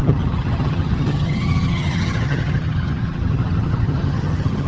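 Bajaj Pulsar NS200's single-cylinder engine running steadily at low revs as the motorcycle rolls slowly.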